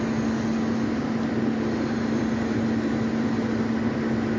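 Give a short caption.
Large metal lathe running steadily with a constant hum while a carbide insert takes a facing cut on the shoulder of a big steel shaft.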